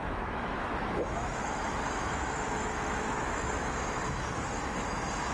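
Electric-hydraulic pump of a 3,000 lb aluminum tuckaway liftgate running steadily as the platform unfolds and lowers. A click comes about half a second in, after which a steady high whine joins the running noise.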